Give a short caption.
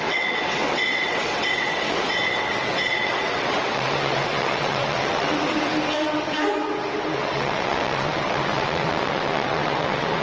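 NYC subway work train of open wooden-sided cars running past close by: steady loud rumble of wheels on rail with rail-joint clacks and a steady high whine for most of its passage.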